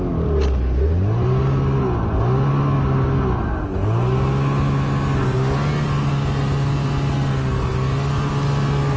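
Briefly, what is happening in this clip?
Ski-Doo snowmobile engine revving up and down again and again as the throttle is worked through the snow.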